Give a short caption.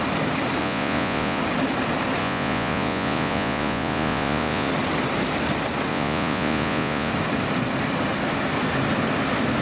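Asphalt paver's diesel engine and machinery running steadily at a paving site, with a tipper lorry at its hopper.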